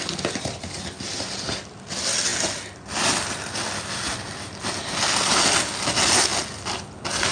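Thin white packing wrap inside a cardboard box being pulled back by hand, crinkling and rustling in repeated bursts that grow louder about halfway through.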